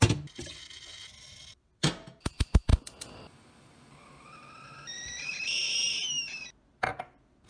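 A metal clank, then a quick run of sharp clicks, then a stainless steel stovetop kettle whistling: the whistle starts low, climbs in pitch and loudness in steps, and cuts off suddenly. Another knock follows just after.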